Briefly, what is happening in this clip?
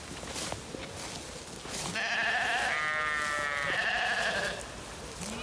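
Zwartbles sheep bleating.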